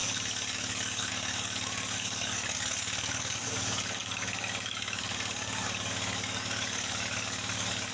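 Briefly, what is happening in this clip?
Engine-driven mobile circular sawmill ripping a mahogany log into rafters.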